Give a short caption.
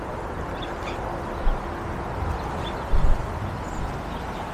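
Wind buffeting the microphone in a few short, low thuds over a quiet outdoor background.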